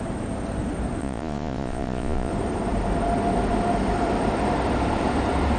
Escher Wyss, Zürich, Sound and the City - Sound and the City #27
Schizophone Vielfalt widersprüchlicher Klänge: Tram, Zug, Flugzeug, Autos, Brunnen, Grillen... Der Ort zwischen Schrebergärten, Fragmenten des geplanten Parks, einer ins Nirgendwo führenden Fussgängerbrücke und Baustellen ist um diese Zeit menschenleer. Ein tiefer, elektrisch gefärbter Drone ist nicht ortbar, teilweise vielleicht von der vielbefahrenen Pfingstweidstrasse stammend. Grillen sowie ein isoliet dastehender Brunnen werden vom Fade-in und Fade-out eines Zuges (links), eines Trams (rechts) sowie eines Flugzeugs (oben) maskiert.
Art and the City: Paul McCarthy (Apple Tree Boy Apple Tree Girl, 2010)